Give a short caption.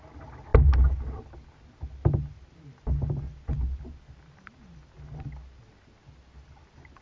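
Kayak paddling: irregular paddle strokes splashing in the water, with sharp knocks and low thumps close to the microphone.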